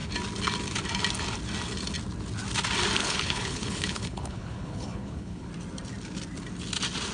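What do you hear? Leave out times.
Dry, stony red dirt crumbling and crunching under bare hands, in repeated grainy bursts. Loose grit patters into a terracotta clay pot. A steady low hum runs underneath.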